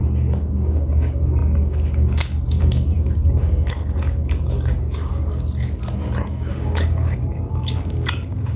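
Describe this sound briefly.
Close-up eating sounds of a man biting and chewing meat off a chicken bone: irregular sharp wet clicks and smacks from the mouth and fingers. A steady low hum runs underneath.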